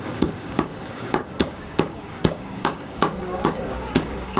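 Steel meat cleaver chopping grilled meat on a thick wooden chopping block: a steady run of sharp knocks, about two to three a second.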